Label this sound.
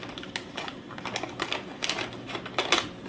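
plastic bag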